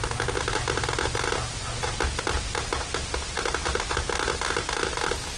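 Long polished fingernails tapping and scratching on a leather manicure cushion: rapid clicks in quick flurries with short pauses between them.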